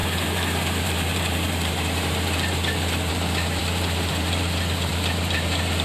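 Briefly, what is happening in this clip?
Tractor-powered combine harvester at work in wheat: the John Deere 5310 tractor's diesel engine runs with a loud, steady low drone, mixed with the noise of the belt-driven header and threshing works.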